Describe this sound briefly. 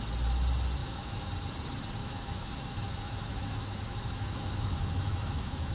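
Steady high-pitched insect chorus, an unbroken drone.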